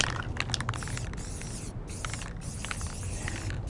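Aerosol spray-paint can hissing in long sprays, broken by short pauses about halfway through and again near the end.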